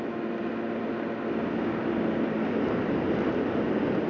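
Yamaha FZ6 motorcycle on the move: a steady engine hum under a rush of wind and road noise on the microphone, which grows louder from about one and a half seconds in.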